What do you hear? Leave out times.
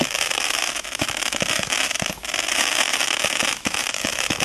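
Consumer fireworks going off, heard from about 25 metres.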